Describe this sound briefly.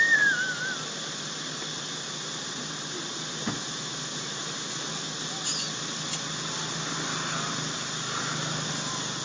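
Steady high hiss of outdoor ambience with a thin high whine.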